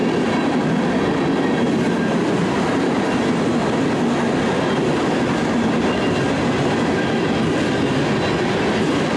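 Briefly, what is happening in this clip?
Hopper and tank cars of a mixed freight train rolling past close by: a loud, steady rumble and clatter of steel wheels on the rails, with faint high steady tones above it.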